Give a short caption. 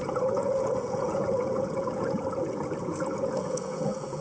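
Scuba regulator breathing underwater.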